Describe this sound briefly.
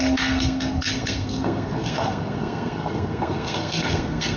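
Stainless steel bowls clinking and knocking as masala-coated raw mango pieces are handled and moved between them.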